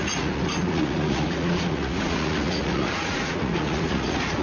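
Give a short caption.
A long, heavily loaded freight train's covered box wagons rolling past at close range: a steady rumble with the wheels clicking over the rail joints.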